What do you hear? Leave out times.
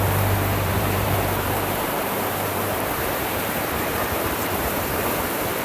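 River rapids rushing steadily, a loud, even roar of whitewater.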